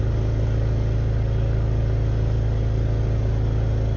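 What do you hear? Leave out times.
Drain jetter's engine running steadily at a constant pitch while it pumps water through the jetting hose into a blocked drain.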